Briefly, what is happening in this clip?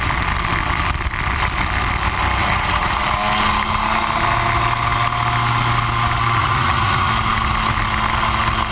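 Rotax Max 125 single-cylinder two-stroke kart engine running hard at track speed, heard onboard.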